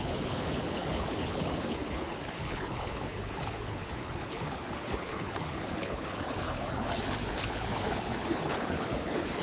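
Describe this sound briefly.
Small rocky stream rushing and splashing over boulders, a steady noise.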